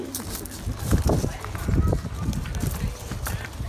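Footsteps crunching on gravel, an irregular run of steps while walking, over a low rumble of wind on the microphone.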